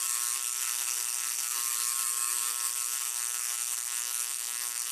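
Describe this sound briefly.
Dremel electric engraver buzzing steadily as its tip vibrates.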